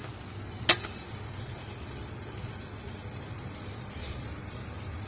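Steady low mechanical hum, with two sharp clicks about half a second and a second in.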